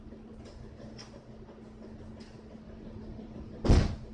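Handling noise from hands working a small paper-clip lure and treble hook: a few faint clicks, then one loud bump close to the microphone about four seconds in, over a steady low hum.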